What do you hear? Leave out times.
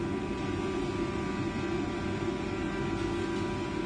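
Steady drone of a commercial kitchen's exhaust hood and equipment running.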